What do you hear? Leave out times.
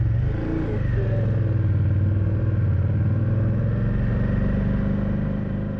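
A motorcycle engine runs at low road speed.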